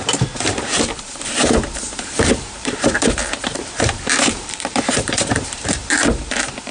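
Five-speed manual gear lever being shifted quickly through the gears, a rapid, irregular series of sharp clicks and clunks as it snaps in and out of each gate.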